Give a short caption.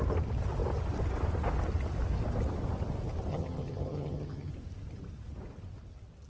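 Thunderstorm sound.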